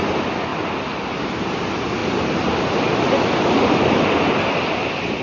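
Ocean waves washing steadily, a soft surf sound that swells a little in the middle and eases off near the end.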